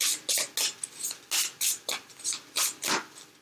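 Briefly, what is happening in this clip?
A deck of oracle cards shuffled in the hands.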